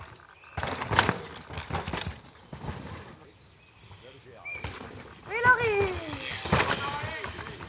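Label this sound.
mountain bike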